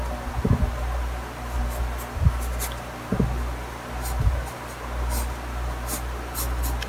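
Pencil sketching on paper: faint, short scratchy strokes, with a few soft bumps of the hand on the sheet, over a low steady hum.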